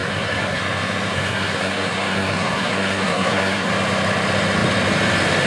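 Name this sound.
tractor engine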